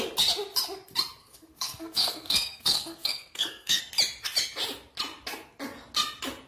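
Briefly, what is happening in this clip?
Baby macaque crying in distress.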